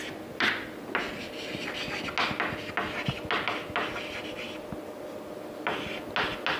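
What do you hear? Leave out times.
Chalk writing on a chalkboard: irregular sharp taps as the chalk meets the board, with soft scratching strokes between them.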